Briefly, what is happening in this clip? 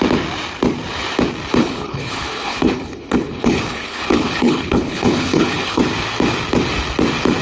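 Fireworks display.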